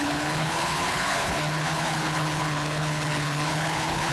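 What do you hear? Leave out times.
On-board sound of a Suzuki GSX-R600 racing motorcycle's inline-four engine with rushing wind.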